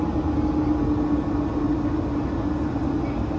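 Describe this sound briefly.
Jet airliner cabin noise during the climb after takeoff: the steady drone of the engines and rushing air.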